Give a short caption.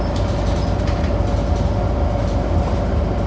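Scania DC9 nine-litre six-cylinder diesel and ZF automatic driveline of a Scania K94UB bus running under way, heard from inside the cabin: a steady low rumble with a steady whine over it and occasional clicks and rattles.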